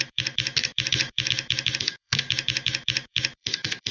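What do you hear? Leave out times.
Rapid typing on a computer keyboard: a continuous run of crisp keystroke clicks.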